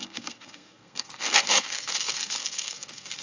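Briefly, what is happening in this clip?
Newspaper crumpling and crinkling with masking tape being torn and pressed on, as small bits of newspaper are taped onto a puppet head.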